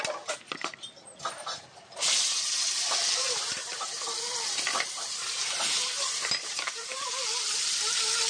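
A few knocks and clatters, then, about two seconds in, a steady loud sizzle starts: pieces of fish frying in hot oil in a wok.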